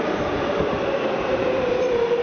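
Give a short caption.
R143 subway train pulling into an underground station: heavy rumble and wheel clatter as it comes in.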